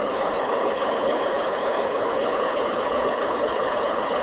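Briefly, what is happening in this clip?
Remote-control dump truck driving over a dirt track, making a steady mechanical drone.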